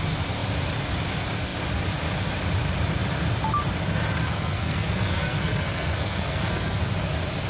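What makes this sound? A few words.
jet engine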